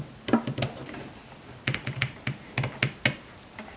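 Scissors snipping through a microfiber kitchen towel: a string of faint, uneven clicks of the blades closing, the loudest one near the end.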